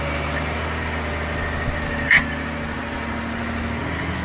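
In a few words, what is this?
loader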